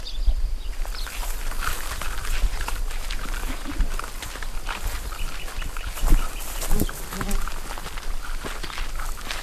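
Footsteps and rustling through long grass and garden plants: irregular swishes and crunches, with a steady low rumble of wind on the microphone.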